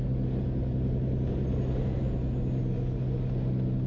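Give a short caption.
Kenworth W900 semi truck's diesel engine running steadily at highway cruising speed, a constant low drone with road noise, heard from inside the cab.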